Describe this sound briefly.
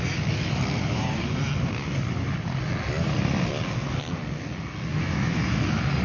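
Off-road motocross bike engines running hard on a dirt track, their pitch rising and falling with the throttle as riders pass.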